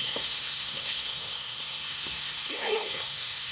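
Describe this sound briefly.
Bathroom sink tap running steadily, the water splashing off a puppy's fur into the basin as it is rinsed.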